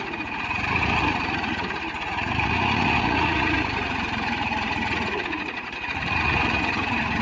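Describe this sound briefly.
Massey Ferguson 241 tractor's three-cylinder diesel engine running under load, its note rising and falling, as the rear rotavator churns through wet paddy mud.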